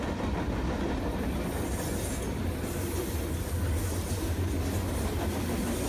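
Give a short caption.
Loaded freight train of covered hopper cars rolling past close by: a steady low rumble with the clickety-clack of wheels over rail joints.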